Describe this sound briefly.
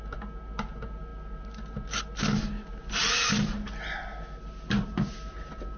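Knocks and clacks of tools and fittings being handled.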